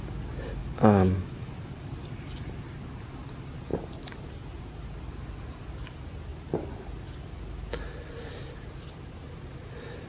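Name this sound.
car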